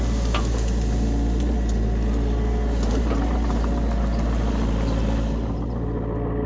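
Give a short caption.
New Holland Kobelco E50.2SR mini excavator's diesel engine running steadily.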